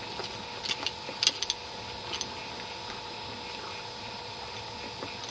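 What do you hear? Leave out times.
Steady hiss with a constant hum.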